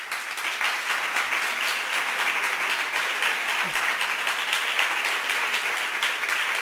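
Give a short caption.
Small audience applauding.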